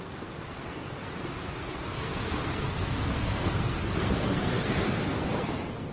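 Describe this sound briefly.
Ocean waves washing onto a shore.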